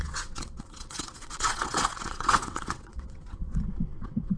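Foil wrapper of a basketball trading-card pack being torn open, a rasping rip lasting about three seconds. It is followed by softer handling sounds as the fresh stack of cards is pulled out and flipped through.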